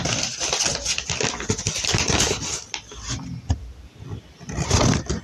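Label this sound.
paper wrapper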